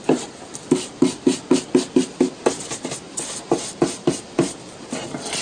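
Round ink blending tool dabbing ink onto the edges of a paper card: a run of quick soft taps, several a second, that thins out near the end.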